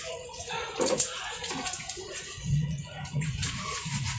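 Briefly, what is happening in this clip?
Water from a garden hose splashing over a wet dog and running onto a concrete floor.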